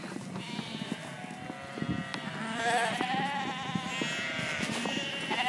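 A flock of ewes and lambs bleating, many overlapping wavering calls that grow louder about halfway through, with a sharp knock near the middle.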